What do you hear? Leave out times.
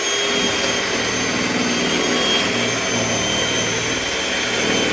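Electric mixer motor running steadily at speed, mixing cake batter, with a high whine that wavers slightly.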